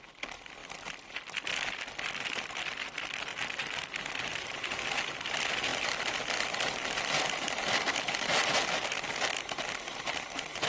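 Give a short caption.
Bicycle tyres crunching over loose gravel, with the bike rattling.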